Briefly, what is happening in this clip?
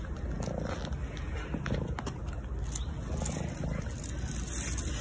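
Black cat purring while being stroked.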